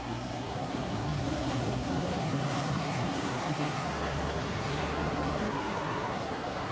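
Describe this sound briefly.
City street traffic: a steady wash of passing vehicles.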